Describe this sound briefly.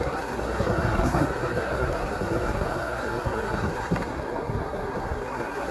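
Yamaha DragStar Classic's V-twin engine running under way, its pitch rising and falling several times through throttle and gear changes.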